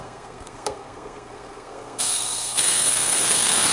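Compressed air hissing steadily out of the drain at the base of a dental unit compressor's reservoir, starting suddenly about halfway through as the drain nut is unscrewed: the tank is being drained of air and moisture. A faint click comes about a second in.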